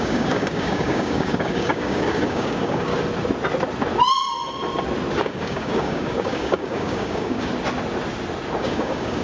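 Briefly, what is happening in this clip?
A 1928 German-built wood-fired steam locomotive running with its train, the wagons clattering steadily over the rails. Its steam whistle gives three short toots.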